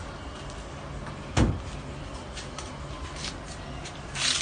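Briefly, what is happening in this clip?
Scattered short rustles and scrapes.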